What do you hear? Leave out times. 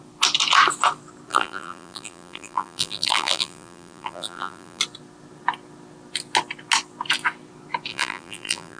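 Hands handling 3D-printed plastic housing parts and small M4 screws: scattered light clicks, knocks and scrapes.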